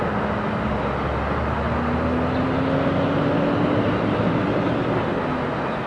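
Aircraft engine noise at the runway: a Boeing 747-8 freighter's jet engines rumbling steadily on the landing rollout, mixed with a Dash 8 turboprop's engine tone that slowly rises in pitch as it passes. The sound swells to its loudest about four seconds in, then eases.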